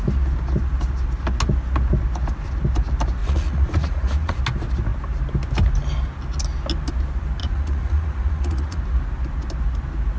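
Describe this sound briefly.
Scattered small clicks and rattles of a screw being worked in by hand on the ignition key cylinder assembly under the steering column, with the keys jingling in the ignition, over a low steady hum.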